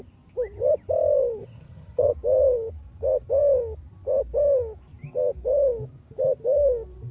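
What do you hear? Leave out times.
Spotted dove cooing.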